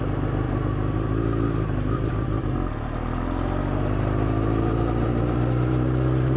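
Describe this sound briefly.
Sport motorcycle's inline-four engine running at low road speed.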